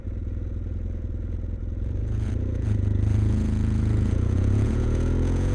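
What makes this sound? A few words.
motorcycle engine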